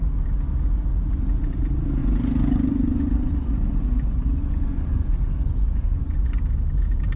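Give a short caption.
Steady low rumble of a car driving, its engine and tyres running continuously.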